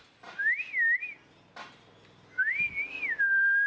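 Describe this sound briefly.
A person whistling four short phrases, a clear tone that rises and falls.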